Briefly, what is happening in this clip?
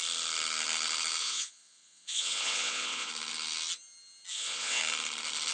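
Handcraft Deluxe HCT-30S electric carving machine.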